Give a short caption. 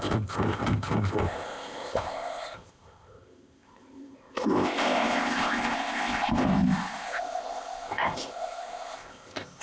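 Water rushing in a toilet cistern as it flushes and refills. The sound comes in several stretches that stop abruptly, with short silent gaps between them.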